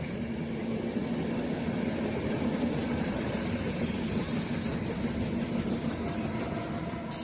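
InterCity Notte passenger coaches rolling past at close range: steady, loud wheel-on-rail noise with a low hum. It cuts off suddenly near the end.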